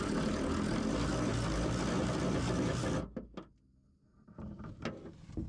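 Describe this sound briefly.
Socket and extension working the 10 mm bolts that hold a truck's outside door handle: scattered clicks and knocks.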